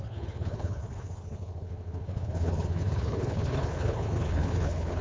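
Side-by-side utility vehicle's engine running as it drives along a dirt track, a steady low hum that gets louder about halfway through.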